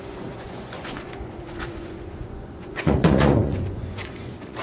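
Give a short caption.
A round wooden tabletop being dragged out of a steel dumpster: scattered small knocks and steps.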